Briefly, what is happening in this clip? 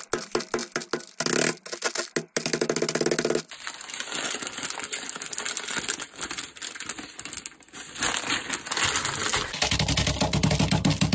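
Foil bag of Ottogi Ppushu Ppushu dry noodle snack being handled. It opens with a quick run of knocks as the noodles are crushed inside the bag. Crinkling and tearing of the foil packaging follow.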